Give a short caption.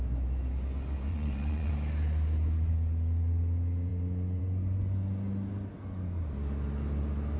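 Car engine and tyre noise inside the cabin at highway speed: a steady low rumble.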